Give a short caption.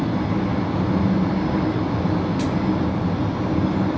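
VIRM double-deck electric train running at speed, heard from inside the driver's cab: a steady rumble of wheels on the rails with a constant hum from the traction equipment, broken by a few short clicks.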